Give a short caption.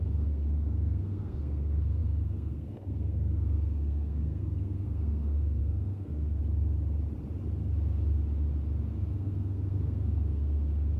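Low, gusting rumble of wind buffeting the microphone on the deck of a moving ship, over the drone of the ship's engines.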